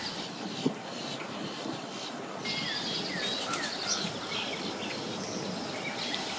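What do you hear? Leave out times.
Birds chirping and trilling over a steady low background noise.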